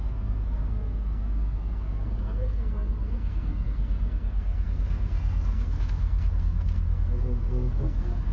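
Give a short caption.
Tour boat under way with a steady, loud low rumble, with faint voices in the background.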